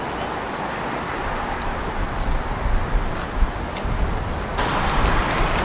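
Street traffic noise with a low wind rumble on the microphone, swelling louder about four and a half seconds in.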